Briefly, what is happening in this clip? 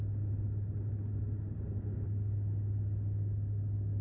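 Cabin sound of a Bombardier Dash 8 Q400's Pratt & Whitney PW150A turboprops at takeoff power: a loud steady drone dominated by a low propeller hum, over a rumble.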